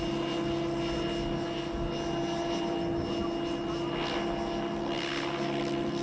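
DB7 radio-controlled model helicopter in flight, a steady whine of its rotor and motor holding one pitch, with two soft whooshes of the rotor about four and a half and five and a half seconds in.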